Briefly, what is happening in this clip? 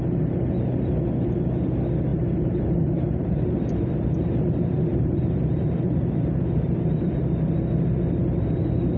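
Steady low rumble of tyre and road noise with engine drone from a car cruising at motorway speed.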